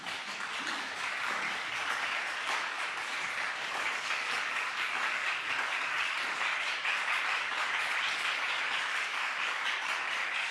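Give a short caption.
Audience applauding: the clapping breaks out suddenly after silence, holds full and steady.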